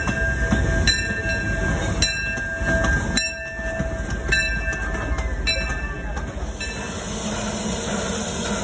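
The Disneyland Railroad's C.K. Holliday, a small 4-4-0 steam locomotive, rolls past with its passenger train, its wheels clicking over rail joints about once a second under a steady high squeal. About seven seconds in this gives way to a steady hiss and low rumble from a second steam locomotive.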